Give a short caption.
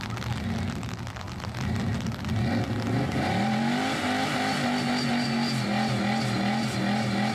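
Car doing a burnout: the engine is held at high revs.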